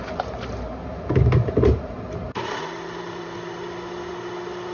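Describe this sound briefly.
Ninja personal blender: the cup knocks loudly onto the motor base.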